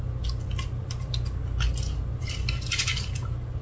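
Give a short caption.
Small plastic bottle of foam beads being handled, with light clicks and rattles as its screw cap is twisted off.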